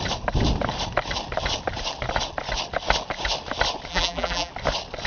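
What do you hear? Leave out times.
Running footsteps on dirt.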